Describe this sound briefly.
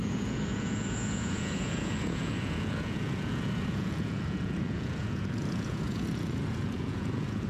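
Honda LEAD125 scooter's single-cylinder engine running steadily while riding, mixed with steady road noise.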